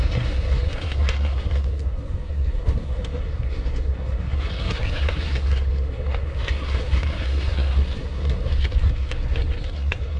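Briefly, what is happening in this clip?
Wind buffeting the microphone, a steady rumble, with a steady hum running underneath and scattered small clicks.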